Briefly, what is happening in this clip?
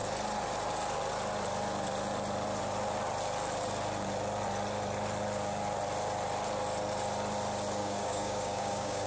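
Walk-behind gasoline lawn mower's small engine running steadily at constant speed while mowing grass.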